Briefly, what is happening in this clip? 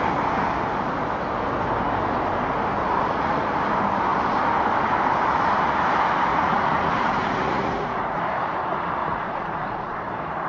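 Passing road traffic on a dual carriageway.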